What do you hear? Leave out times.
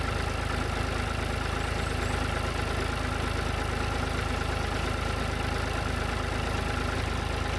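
Hitachi ZW40 wheel loader's diesel engine idling steadily just after a cold start.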